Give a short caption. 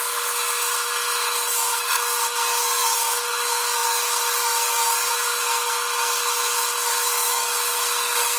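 Wood lathe running with a steady motor whine while a hand-held turning tool cuts a spinning cedar and blue epoxy pen blank, giving a continuous scraping of wood and epoxy being shaved away.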